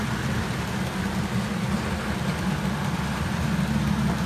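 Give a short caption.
OO-scale model train running on the layout: a steady whirring hum of the locomotive's motor and the wheels rolling on the track.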